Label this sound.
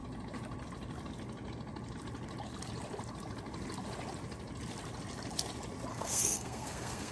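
boat engine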